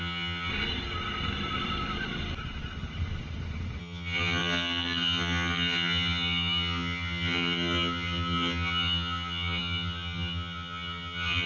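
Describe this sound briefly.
Can-Am ATV's V-twin engine revved in hard throttle bursts for wheelies: four longer surges, with short sharp blips and knocks between them.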